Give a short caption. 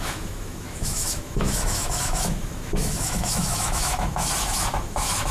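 Marker pen squeaking and rubbing across a whiteboard as words are written, in a run of short strokes with a few soft knocks between them.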